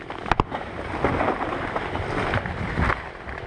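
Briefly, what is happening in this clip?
A chainsaw drops from a high rev to idle as the cut is finished.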